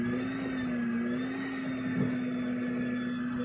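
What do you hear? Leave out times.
Live bee-removal vacuum running with a steady whine as bees are sucked through its hose.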